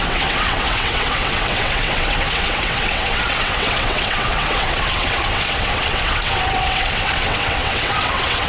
Sq. Emile Mayrisch, Esch-sur-Alzette, Luxemburg - fountain
fountain at Sq. Emile Mayrisch, Esch-sur-Alzette, schoolkids in the background
10 May 2022, 10:55